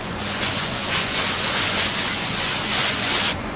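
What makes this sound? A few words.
plastic bag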